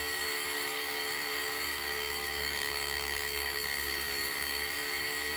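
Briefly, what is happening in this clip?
Parkside PABH 20-Li B2 cordless hammer drill boring a 16 mm hole through a wooden block.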